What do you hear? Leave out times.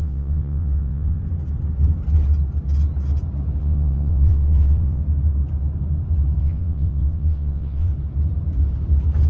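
Road noise heard inside a moving car: a steady low rumble of engine and tyres.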